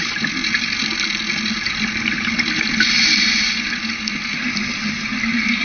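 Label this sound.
water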